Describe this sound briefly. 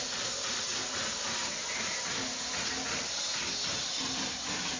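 Bulleid Battle of Britain class steam locomotive 34052 Lord Dowding, a Southern Railway light Pacific, with steam hissing from around its cylinders. The hiss is loud and steady.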